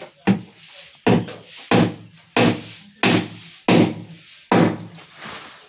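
Hammer blows on a plywood speaker cabinet while nailing in the grille support: about eight sharp thunks, roughly one every two-thirds of a second. The first two are lighter, and each blow rings briefly in the hollow box.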